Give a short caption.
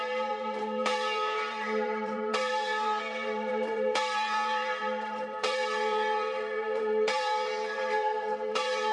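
Hand-rung church bells swinging in a wooden bell frame, heard close up in the belfry.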